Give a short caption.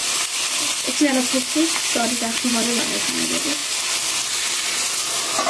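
Chicken pieces sizzling steadily in hot oil in a metal wok over a wood fire, stirred at times with a metal ladle.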